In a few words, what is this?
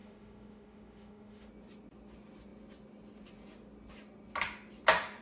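coffee grinder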